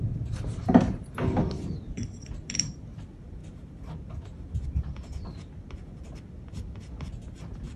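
Soft pastel stick scratching and rubbing across textured pastel paper in short, faint strokes, with a few louder knocks and a light clink in the first three seconds.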